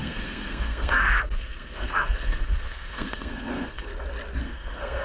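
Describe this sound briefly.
Water splashing and gurgling around a surfboard being paddled through chop, heard close to a nose-mounted camera, over a steady low rumble.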